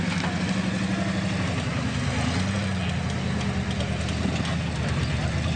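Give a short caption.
V8 engine of a Range Rover-based competition 4x4 running at low revs as it crawls over a rock step.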